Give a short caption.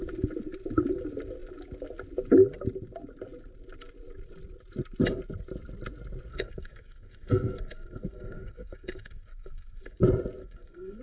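Water sloshing and gurgling, with scattered knocks and clicks over a steady hum.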